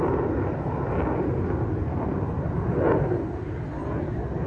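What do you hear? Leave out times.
Fighter jet flying past.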